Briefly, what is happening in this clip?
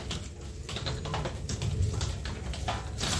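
Scattered light clicks and knocks of cucumbers being picked up and gathered by hand, over a low steady rumble.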